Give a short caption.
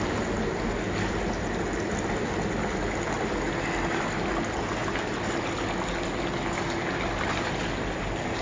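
Garden hot tub running, its water churning and bubbling in a steady rush with a faint steady hum underneath.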